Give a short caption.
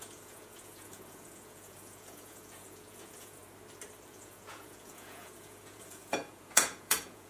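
Sharp clinks and taps of a metal wire whisk and utensils against a glass mixing bowl, coming in scattered groups over a faint steady hum.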